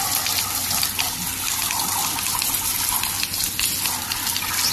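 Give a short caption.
A stream of water pouring over a German Shepherd's wet coat and splashing onto brick paving: a steady splashing spray with many small spatters and drips.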